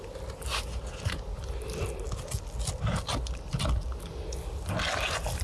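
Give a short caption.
Mora 711 knife cutting and scraping through flesh, cartilage and bone of a pig head on a wooden board, giving irregular crunching and crackling clicks.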